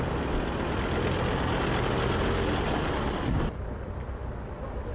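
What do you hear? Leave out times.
A car engine running nearby in a car park.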